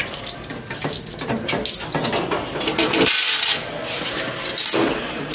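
Quarters clinking and jingling as loose coins are gathered and shifted in a vending machine's coin box, with one sharper knock a little past the middle.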